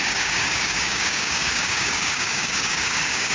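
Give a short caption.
Small waterfall splashing down over rocks into a shallow pool: a steady, even sound of falling water.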